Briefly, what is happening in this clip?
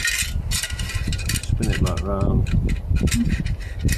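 Light metallic clicks and clinks from the aluminium frame and steel blade of a folding bow saw being folded and slotted together by hand, over dull handling bumps.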